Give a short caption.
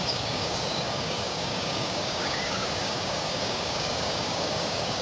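Steady wind with rustling leaves: an even hiss that does not change.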